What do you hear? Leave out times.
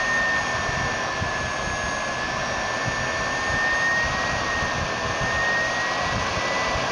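SEW Eurodrive three-phase electric motor running on an Allen-Bradley PowerFlex 4 variable-frequency drive, with a steady whirring rush and a high whine that wavers slightly in pitch.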